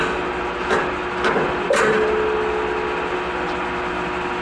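A few sharp metal knocks against the car's front-end bodywork, at the start and about one, one and a half and two seconds in. The last one leaves a short ringing tone. A steady workshop hum runs underneath.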